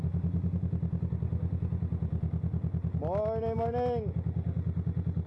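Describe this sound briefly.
Honda Rebel 500 motorcycle engine running at low speed and idle, a steady fast pulsing beat, as the bike rolls slowly and comes to a stop.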